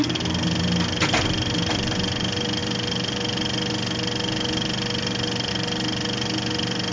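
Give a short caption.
Steady mechanical whirring hum of a running machine.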